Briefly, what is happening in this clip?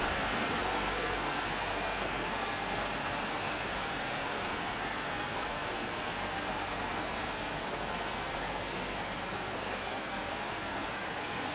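Automatic rollover car wash running: water spraying and large rotating brushes over a car, a steady rushing hiss.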